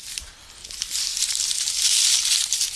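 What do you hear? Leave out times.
Brown kraft wrapping paper being torn and crumpled by hand as a parcel is unwrapped, in a run of crinkly rips.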